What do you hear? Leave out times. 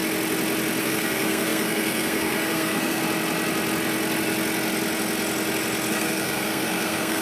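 Volkswagen 1.8T turbocharged four-cylinder engine idling steadily on a cold start.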